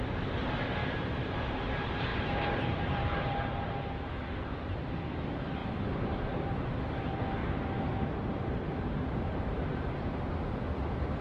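Jet engines of an Airbus A320-family airliner at takeoff power as it lifts off and climbs out: a steady, loud jet noise with a thin whining tone through the middle.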